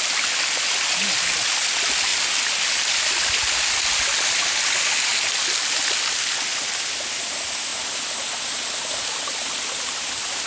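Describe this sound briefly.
Small waterfall cascading over stepped rock ledges.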